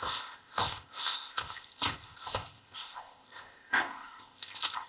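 A spoon stirring damp semolina and curd in a steel bowl, scraping and knocking against the bowl in irregular strokes, with one sharper knock about three and a half seconds in.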